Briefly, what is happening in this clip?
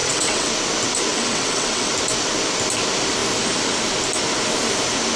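Computer mouse clicking.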